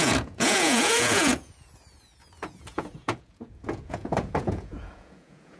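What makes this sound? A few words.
electric drill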